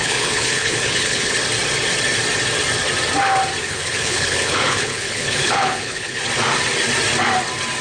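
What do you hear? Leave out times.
Saddle-tank steam locomotive standing with a steady hiss of escaping steam.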